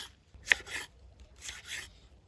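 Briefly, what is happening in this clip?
Kitchen knife slicing a long green pepper on a wooden cutting board.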